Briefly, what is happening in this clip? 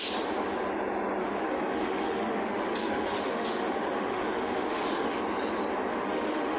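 Diesel locomotive running steadily at standstill, heard close up at the coupling.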